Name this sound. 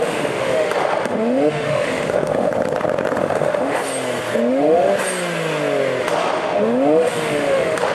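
car engine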